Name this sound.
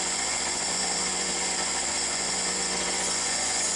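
bench grinder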